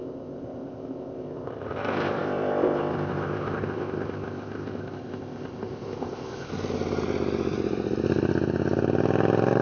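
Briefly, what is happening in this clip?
Yamaha FZ-07's parallel-twin engine through a Toce aftermarket exhaust, revving up and down as the bike rides circles, growing louder and fading as it comes near and goes away.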